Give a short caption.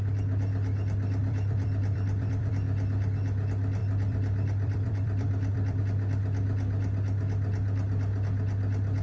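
Electric hydraulic pump of a concrete compression testing machine running with a steady low hum while it loads a concrete test cube.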